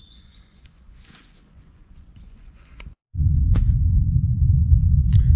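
Small birds chirping faintly in quiet woodland. After a sudden break about three seconds in, a loud, steady low rumble on the microphone takes over, with a few sharp clicks.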